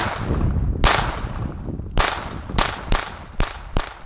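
Ruger SR22 semi-automatic .22 LR pistol firing tracer rounds: eight sharp shots, each with a ringing echo, the first ones about a second apart and the later ones quickening to about three a second. The pistol cycles every round.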